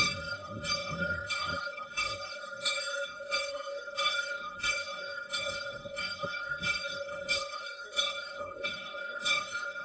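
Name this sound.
clock bell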